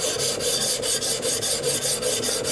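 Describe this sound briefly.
Silicon carbide stone on a guided knife-sharpening system stroking back and forth along a steel knife blade: a steady scraping rasp. The coarse stone bites fast, levelling an uneven bevel.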